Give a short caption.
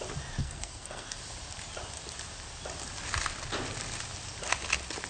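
Chopped shallots dropped into hot oil in a steel kadai.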